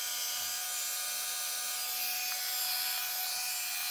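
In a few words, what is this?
camera motor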